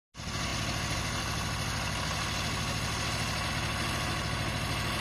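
Vehicle engine running steadily, cutting in abruptly just after the start.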